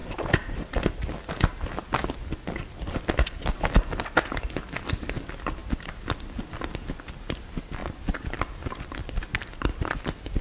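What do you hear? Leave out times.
Close-miked chewing of a macaron.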